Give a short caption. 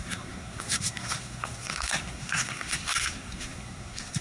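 A sheet of origami paper being folded and creased by hand: irregular crisp rustles and crinkles as the layers are pressed and flattened.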